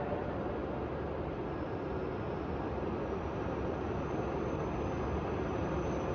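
Rumble of an approaching H5 and E6 series Shinkansen train echoing through an underground station, slowly growing louder, with a faint high whine coming in partway through.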